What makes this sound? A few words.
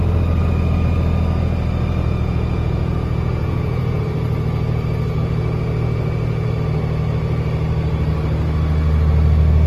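motorcycle engine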